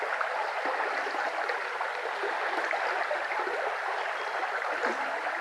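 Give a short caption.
Small shallow brook flowing, a steady, even babble of running water.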